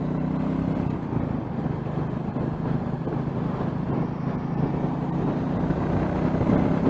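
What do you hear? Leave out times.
Motorcycle engine running steadily at low revs while ridden, with road and wind noise.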